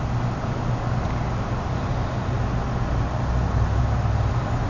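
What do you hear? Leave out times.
A steady low hum and rumble of background noise that grows slowly louder.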